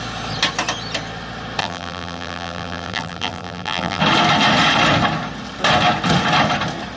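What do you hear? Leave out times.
Backhoe loader engine running steadily under a few sharp knocks and clanks.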